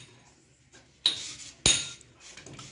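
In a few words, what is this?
hand tools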